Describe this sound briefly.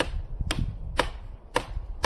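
A knife chopping into a piece of firewood.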